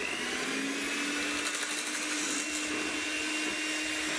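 Electric hand mixer running steadily, its beaters whipping cream with condensed milk in a stainless steel bowl. The motor whine rises a little as it comes up to speed in the first half second, then holds steady.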